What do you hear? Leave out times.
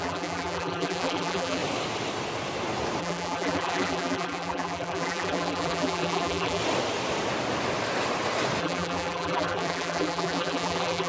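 Sea waves breaking and washing around rocks along a rocky shore.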